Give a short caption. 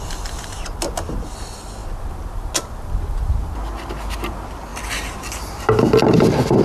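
Hands and a tape measure working at a hole in a boat deck, with small clicks and rubbing.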